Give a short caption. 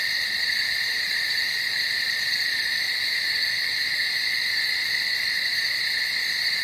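Steady, high-pitched night-time chorus of calling animals, a dense wall of calls with no pauses or changes.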